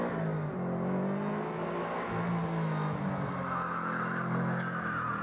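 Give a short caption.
Subaru Impreza WRX's turbocharged flat-four engine driven hard, revving up and dropping back again and again as it is thrown around a tight cone course. The tyres squeal several times in the turns.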